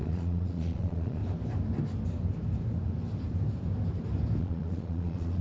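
Cotton swab rubbing powder blush onto a paper figure: light, irregular scratchy strokes on paper over a steady low hum.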